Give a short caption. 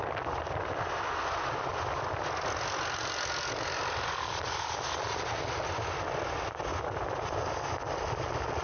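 Steady road and wind noise of a car driving at speed, heard from inside the cabin.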